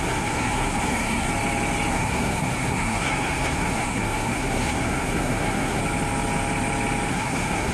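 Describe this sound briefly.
Zoomlion 5-ton forklift's engine idling steadily while the truck stands still.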